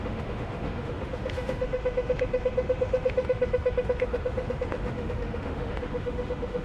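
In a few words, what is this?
crossing signal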